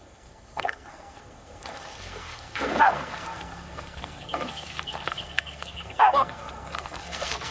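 Water splashing and sloshing as a Nile crocodile moves its head in shallow muddy water with a young baboon in its jaws, with short sharp baboon calls about three seconds in and again just past six seconds.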